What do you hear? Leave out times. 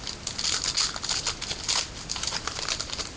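A trading-card pack wrapper being torn open and crumpled by hand.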